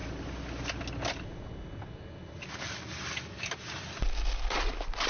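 Car interior road noise, a steady low hum with a few clicks. About three and a half seconds in it cuts abruptly to loud wind buffeting the microphone outdoors, with several sharp clicks.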